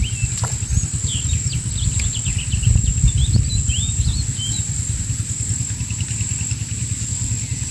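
Outdoor pond-side ambience: small birds chirping in short, quick calls, over a steady high insect drone and a low continuous rumble.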